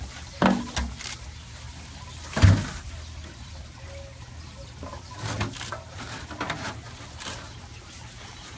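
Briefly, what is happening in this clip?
A large empty plastic water jug knocking and thumping as a giant anteater noses into it and pushes it over, with scattered light clicks and a few heavier hollow thumps.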